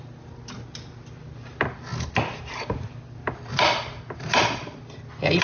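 Kitchen knife chopping peeled potatoes on a wooden cutting board: about six sharp, irregular knocks of the blade hitting the board, starting about one and a half seconds in.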